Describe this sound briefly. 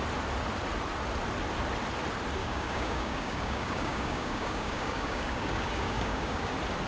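Fast-flowing river water rushing steadily, an even noise with no breaks.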